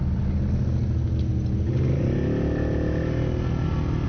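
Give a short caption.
ATV engine running under way on a rough dirt trail, its pitch rising and falling with the throttle.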